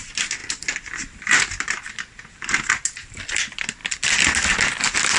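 Bag of Dreamies cat treats being handled, rustling and crinkling, getting louder and busier about four seconds in as it is opened.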